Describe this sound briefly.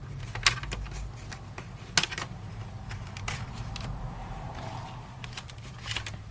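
Plastic snap clips of a Dell Vostro 1500 laptop's palmrest clicking loose as the upper case is pried off the lower half: a string of sharp, irregular clicks.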